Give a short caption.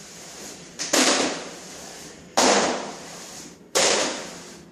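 Trowel spreading FRP adhesive on a fibreglass-reinforced plastic panel.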